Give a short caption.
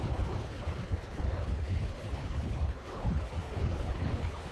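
Sea surf washing in and out around coastal rocks, a steady rushing wash with no single breaker standing out. Wind buffets the microphone, adding a low, uneven rumble.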